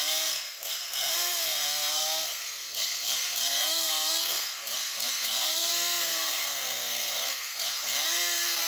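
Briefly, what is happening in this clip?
Husqvarna chainsaw cutting through a large log under load.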